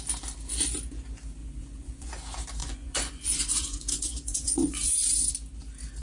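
Coins clinking as they are worked out of a fabric zipper pouch and set down on a paper planner: a few scattered clinks, then a busier clatter of coins about four and a half seconds in.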